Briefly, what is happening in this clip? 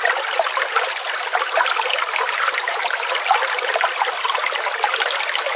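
Water pouring steadily from a hollow log spout into a pond, a continuous splashing and trickling.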